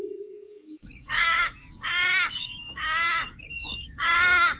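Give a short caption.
Owl hooting in pairs, "hoo-hoo", repeated several times over a steady hum.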